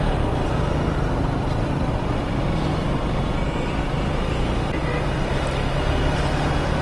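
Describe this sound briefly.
Motorcycle engine running steadily as the bike pulls away and picks up speed in city traffic, heard from on board with road and traffic noise around it.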